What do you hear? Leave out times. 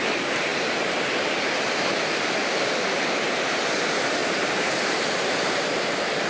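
Steady rush of a waterfall running full after plenty of water.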